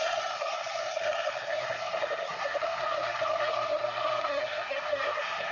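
Formula 1 V10 engine at high revs as the car goes by. Its high note finishes a quick drop in pitch just at the start, then holds nearly steady and sinks slowly as the car runs on down the straight.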